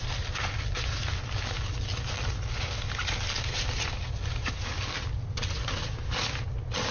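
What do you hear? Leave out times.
A thin foldable shopping bag being unfolded and spread out by hand, crinkling and rustling in irregular handling noises. A steady low hum runs underneath.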